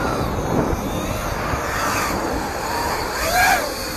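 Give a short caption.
Electric motor of an RC truck whining as it speeds up and slows down, the pitch rising and falling over and over.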